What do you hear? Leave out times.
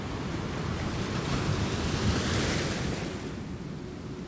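Shore ambience of wind and water: a steady low wind rumble on the microphone.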